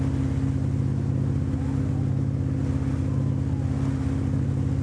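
Towing motorboat's engine running steadily at speed, a constant low drone, over the rush of water and wind buffeting the microphone.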